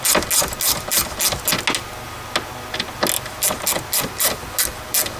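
Hand ratchet clicking in quick runs of about four clicks a second as screws are backed out of a jet ski's plastic body panel, with a short pause a little past halfway.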